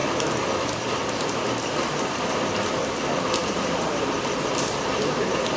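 Steady rain falling, with scattered sharp ticks of individual drops.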